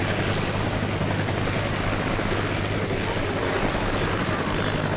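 Westland helicopters in flight: loud, steady rotor and turbine engine noise with a constant low hum.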